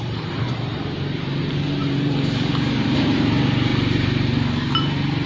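Low engine hum that grows louder over a few seconds and then holds, with a light clink or two of a metal spoon against a ceramic bowl, one about four and a half seconds in.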